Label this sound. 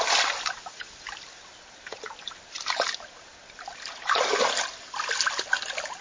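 water splashing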